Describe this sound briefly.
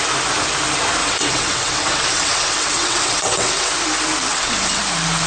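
Metal spoon clinking and scraping against a large metal pan while stirring chicken drumsticks and mushrooms, with a faint sizzle of frying underneath.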